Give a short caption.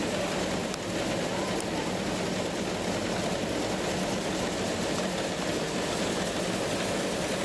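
Heavy farm machinery running steadily, a continuous loud mechanical din with a constant low hum.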